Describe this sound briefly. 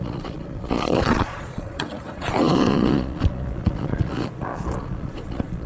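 Close handling noise.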